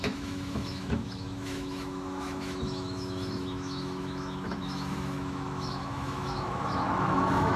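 A motor vehicle passing, its noise swelling over the last few seconds over a steady low hum. Early on there are a couple of light knocks as wooden dresser drawers are handled.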